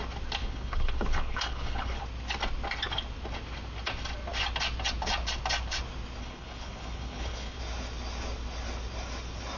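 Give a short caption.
Small metal clicks and taps of screws, an Allen key and fittings being handled and turned on an aluminum radiator shroud as Allen-head screws are threaded into rubber grommets.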